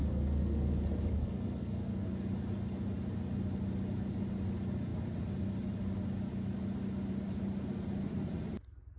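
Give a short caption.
Sharp ES-GV8D top-loading washing machine in its wash action.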